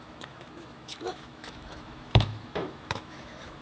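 A single sharp thump a little past the middle, followed by a couple of lighter clicks, over faint outdoor background.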